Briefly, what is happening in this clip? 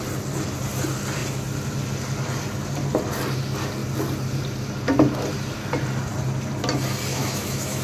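Beef pieces with onions sizzling in a pan as they are stirred with a spoon.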